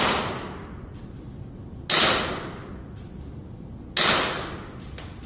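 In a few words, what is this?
air pistol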